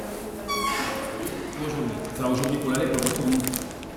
Maintenon, France - Maintenon station
In the wide hall of the Maintenon station. It's a small city but huge train center, as it's quite near from Paris. The main door creaks since 30 years !
29 July 2016, ~19:00